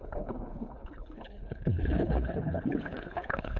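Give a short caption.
Muffled rumbling and gurgling of water heard through a camera held underwater.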